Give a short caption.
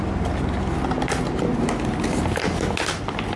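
Crinkling and crackling of a foil-lined blind-box packaging bag as it is torn open and rummaged through.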